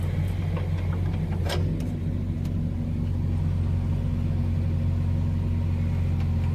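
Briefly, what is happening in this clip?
Diesel engines of a JCB backhoe loader and a tractor running steadily, a deep drone that wavers slightly as the backhoe works, with a few sharp knocks along the way.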